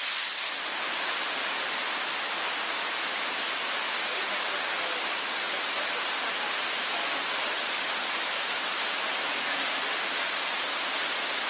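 Waterfall pouring over rock and splashing into a plunge pool: a steady rush of falling water, its hiss dulling slightly about half a second in.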